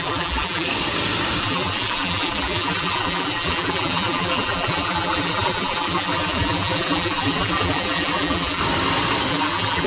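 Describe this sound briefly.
Large band sawmill ripping lengthwise through a squared teak log.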